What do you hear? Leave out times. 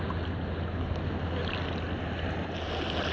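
Ocean water sloshing and lapping around a GoPro held at water level, with wind on the microphone.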